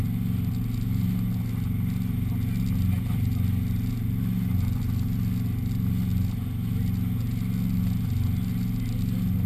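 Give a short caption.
Four Winns motorboat's engine running steadily at speed while towing a tube: a loud, low, steady drone with little high sound and a faint regular pulse.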